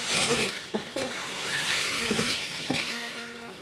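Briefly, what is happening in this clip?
Losi LMT radio-controlled monster trucks racing on dirt: their brushless electric drivetrains whine, rising in pitch several times as they accelerate. Tyres scrabble on the loose dirt, with a few sharp knocks from the trucks bouncing and landing.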